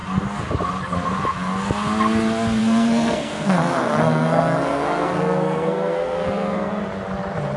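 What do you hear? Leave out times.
Two cars launching side by side in a quarter-mile drag race and accelerating hard, engine notes rising in pitch.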